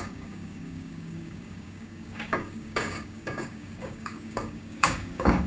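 Scattered clinks and knocks of a kitchen utensil against cookware as cooked white rice is spooned into a frying pan of shrimp, about eight light strikes, over a faint steady hum.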